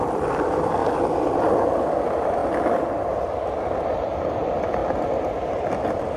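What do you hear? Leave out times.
Bicycles rolling over asphalt.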